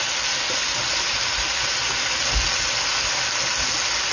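Diced chicken and vegetables sizzling in a hot pan, a steady hiss, with one soft low thump about two and a half seconds in.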